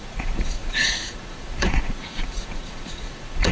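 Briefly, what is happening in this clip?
Gränsfors Bruks mini hatchet, its blade set in a cedar driftwood plank, struck on the back with a hand-held striker to drive it down and split the wood.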